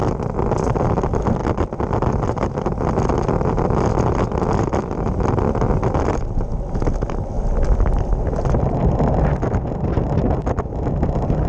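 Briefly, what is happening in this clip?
Wind rushing over the microphone of a handlebar-mounted camera on a moving road bike, with the rumble and irregular jolts of the bike rolling over the tarmac.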